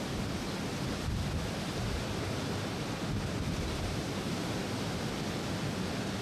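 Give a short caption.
Steady outdoor wash of water and wind noise with slow swells, broken by a few low thumps of wind on the microphone.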